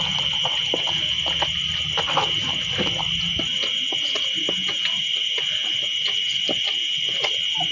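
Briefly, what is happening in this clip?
Night insects trilling steadily in a continuous high chorus, with scattered soft clicks from the mother dog licking her newborn puppies.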